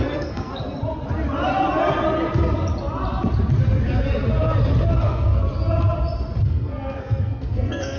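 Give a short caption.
Basketball game in a sports hall: a basketball bouncing on the hard court floor in runs of dribbles, with players' voices calling out, echoing through the large hall.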